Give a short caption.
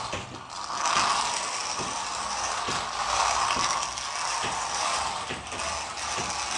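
Small brushed electric motor and gear drive of a converted toy RC car whirring as it drives across a hard floor, with fine clicking. The whirr swells and eases as the car speeds up and slows, and it stops briefly several times.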